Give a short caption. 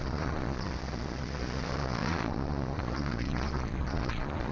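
Loud, steady rush of wind blasting across a skydiver's camera microphone, a dense rumbling roar with no breaks.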